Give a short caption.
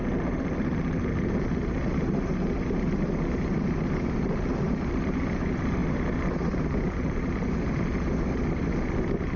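Steady traffic and engine noise heard while riding along a busy multi-lane road, with vehicles passing close by.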